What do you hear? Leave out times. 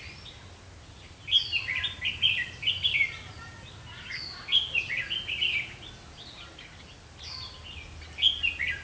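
Red-whiskered bulbuls singing: short, chirpy phrases repeated in bouts with brief pauses between them.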